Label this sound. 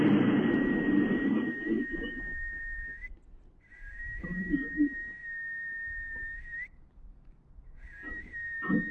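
whistle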